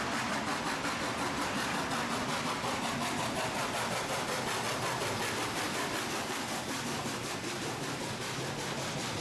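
NSW C36-class steam locomotive 3642 passing at low speed, steam hissing from its open cylinder drain cocks. Near the end, the water tank wagon behind the tender and the passenger carriages rolling past on the rails.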